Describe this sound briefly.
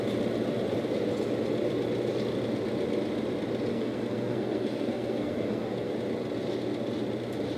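Forge-shop equipment running with a steady drone and low hum.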